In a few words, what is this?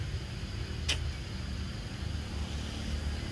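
ambient rumble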